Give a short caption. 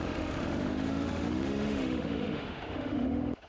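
Dirt bike engine close by, revving up and down over and over.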